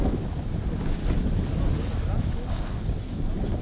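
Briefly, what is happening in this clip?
Wind buffeting an action camera's microphone during a fast downhill run on a groomed ski slope, a loud steady rush with short surges. Underneath is the hiss and scrape of the rider sliding over packed snow.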